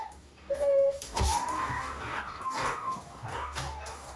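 Pet monkey giving short, high whimpering calls, one of them a sliding squeal, with a single thump about one and a half seconds in.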